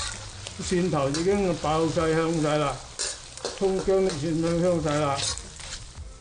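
Minced pork, garlic and ginger sizzling in a carbon-steel wok as a stainless-steel spatula stirs and scrapes it, with a few sharp clicks of the spatula against the wok.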